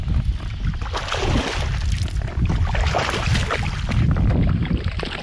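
Hooked fish thrashing and splashing at the surface beside a kayak as it is reeled in, with wind rumbling on the microphone.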